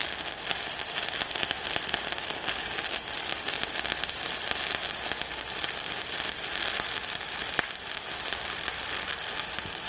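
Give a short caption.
Stick (SMAW) welding arc crackling steadily without a break, from a 3/32-inch 7018 electrode running a cover pass over a 6010 root at about 100 amps.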